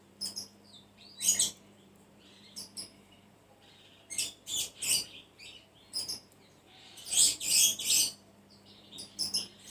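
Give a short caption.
Small birds chirping in short, irregular bursts over a faint steady low hum.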